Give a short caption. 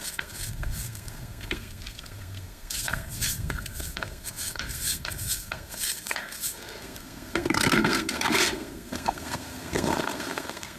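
Irregular scraping, crackling and knocking of a PVC pipe being handled and worked against the concrete edge of a water tank's opening.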